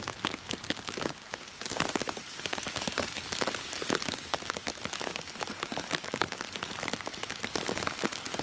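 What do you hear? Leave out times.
Rain falling, heard as a dense, irregular patter of close, sharp drop impacts.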